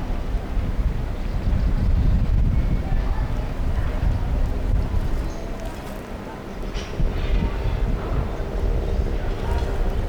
Manarola, vineyard path towards the city - view over the city
city ambience gliding over the hill.
Manarola, La Spezia, Italy, 5 September 2014, 14:12